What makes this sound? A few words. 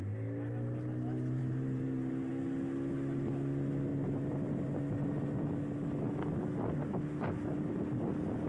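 motorboat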